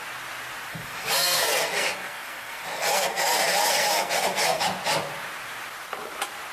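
Cordless drill-driver driving screws: a short run of the motor about a second in, then a longer run of about two seconds starting two and a half seconds in, its whine wavering in pitch as the screw goes in. Two light clicks near the end.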